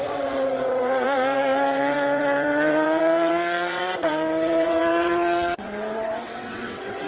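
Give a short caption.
Hillclimb race car engine accelerating hard out of a bend, its note climbing steadily as it pulls away.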